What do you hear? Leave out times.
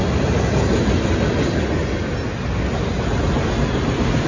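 Freight cars rolling past at close range: steady noise of steel wheels on rail with rapid clicking as the wheels pass over the track.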